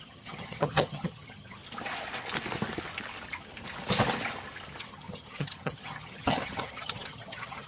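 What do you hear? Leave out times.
Water splashing and trickling, broken by irregular sharp splashes and knocks, as the catch is handled in water.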